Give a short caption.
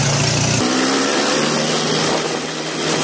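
Motor vehicle engine running with a steady low hum.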